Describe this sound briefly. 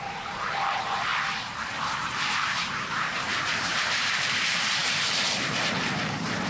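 Jet engine of a Navy T-45 Goshawk trainer at takeoff power as it lifts off and climbs away.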